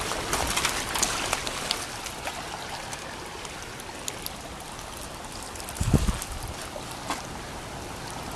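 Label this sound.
stream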